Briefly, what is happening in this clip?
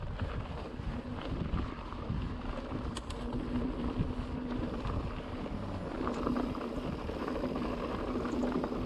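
Pivot Trail 429 mountain bike riding over loose, rocky dirt singletrack: steady wind rush on the microphone, with tyres crunching on stones and the bike clattering over bumps.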